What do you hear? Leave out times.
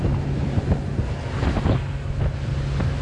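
Small motorboat's engine running steadily.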